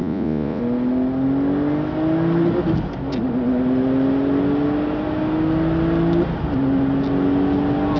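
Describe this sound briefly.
Tuned Porsche racing engine heard from inside the cabin, accelerating hard.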